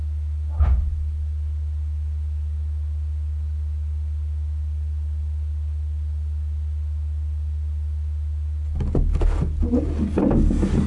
Sound effects > Animals
Cat-flap 4
Subject : Date YMD : 2025 September 04 Location : Gergueil 21410 Bourgogne-Franche-Comté Côte-d'Or France. Hardware : DJI Mic 3 TX. Onboard recorder "Original" / raw mode. Weather : Processing : Trimmed and normalised in Audacity.
cat, cat-flap, 21410, door, France, pet-door, omni